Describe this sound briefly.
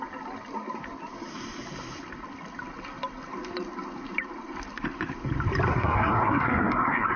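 Scuba regulator breathing underwater.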